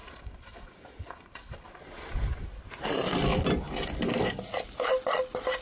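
A spoon stirring, scraping and clinking in a bowl of melted herb butter, starting about halfway through, with a few sharp clinks near the end.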